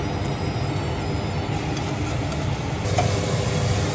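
A steady low rumble, with faint sizzling of oil heating in a pan on a gas hob.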